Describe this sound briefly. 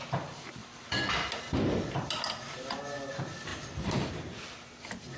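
Irregular metal clinks and knocks of a wrench on the bolts holding a tractor's muffler mount as they are worked loose.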